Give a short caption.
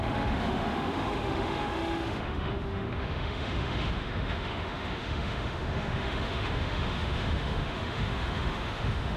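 Mercury 150 hp oil-injected two-stroke outboard running at speed.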